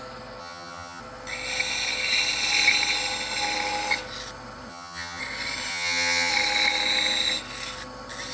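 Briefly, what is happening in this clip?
Felt-tip marker drawing on a wooden board.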